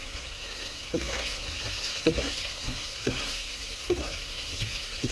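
Prawns, onion and fish cake sizzling in oil in a wok, with a steady hiss, while a wooden spatula stirs them, knocking and scraping against the pan about five times, roughly once a second.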